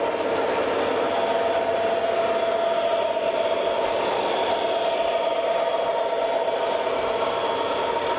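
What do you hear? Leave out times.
MTH O gauge model train rolling by on three-rail track: a steady mechanical whir from the locomotive motor and wheels, with steady humming tones.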